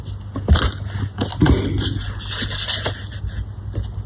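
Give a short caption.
Paper torn by hand in a series of short rips, with the scraps rustling and sliding as they are handled.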